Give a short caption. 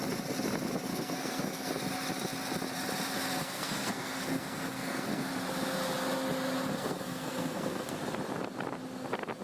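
Forage harvesting machinery at work: a John Deere self-propelled forage harvester chopping maize alongside a tractor and trailer, giving a loud, continuous engine and chopper drone.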